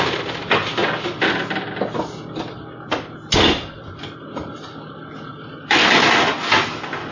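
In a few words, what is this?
baking sheet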